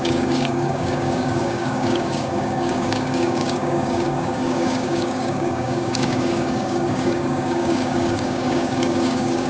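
Spiral dough mixer running on its lower speed, a steady motor hum with a constant tone as the spiral hook kneads a soft, high-hydration dough, with faint irregular clicks over it.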